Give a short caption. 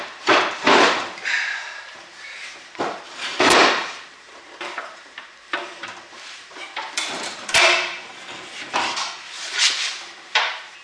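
Snowblower housing and drive parts being worked together by hand: irregular metal scraping, rubbing and clunking.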